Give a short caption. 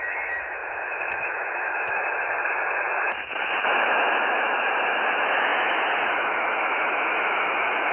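Steady hiss from a software-defined radio receiver tuned near 27.550 MHz in the 11-metre CB band, with no distinct signal standing out.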